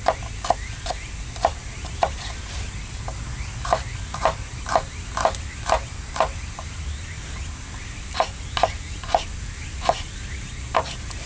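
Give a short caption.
Folding knife chopping garlic cloves on a wooden cutting board.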